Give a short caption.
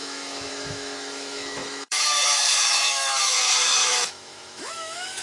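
Pneumatic cut-off tool cutting a sheet-metal rust repair panel: a steady hum.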